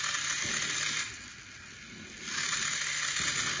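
Small DC gear motor with a plastic gearbox whirring in two runs of a bit over a second each, with a quieter gap between. It speeds up when the light sensor is covered and slows or stops when light reaches it.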